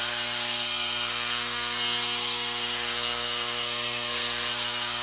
neon light thin buzz nice balanced
recorded with Sony PCM-D50, Tascam DAP1 DAT with AT835 stereo mic, or Zoom H2
balanced, buzz, light, neon, nice, thin